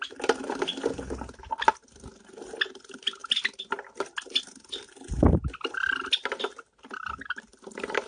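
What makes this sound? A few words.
bird bathing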